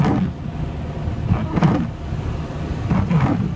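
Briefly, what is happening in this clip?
Car cabin noise while driving through a heavy hail and rain storm: a steady low rumble of tyres and rain on the car.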